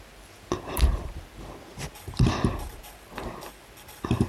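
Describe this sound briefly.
About six faint, irregularly spaced clicks from a computer pointing device, over quiet room tone.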